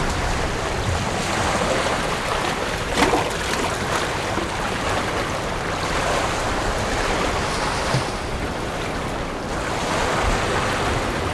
Jizazalay, Ponso no Tao - Waves and tides
Small pier, sound of the waves
Zoom H6 +Rode NT4